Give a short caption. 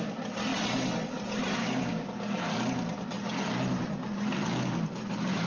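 Detroit Diesel 6V71 two-stroke V6 diesel in a 1967 GMC truck running loudly.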